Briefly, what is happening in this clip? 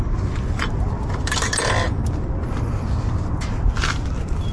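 Handling noise of an action camera being adjusted by hand on its mount.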